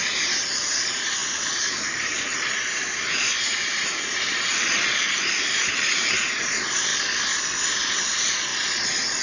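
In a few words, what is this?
gas torch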